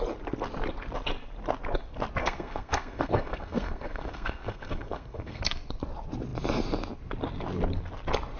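Close-miked chewing and wet mouth sounds of eating a steamed bun with chive-and-egg filling, with many quick smacking clicks.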